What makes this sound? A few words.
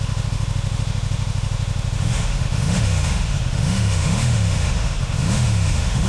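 motorcycle engine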